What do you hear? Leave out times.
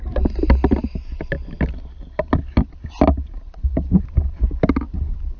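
Choppy sea water slapping and sloshing against a waterproof camera housing held at the surface. Many short, irregular splashes sound over a steady low rumble.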